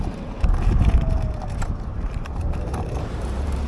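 Riding a scooter over pavement: a low rumble of wheels and wind on the handlebar-mounted microphone, stronger from about half a second in, with a faint whine and a few light clicks and rattles.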